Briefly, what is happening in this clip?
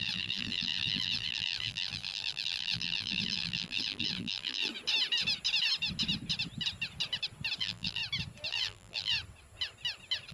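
A flock of birds calling together: a dense chatter of rapid, short high calls.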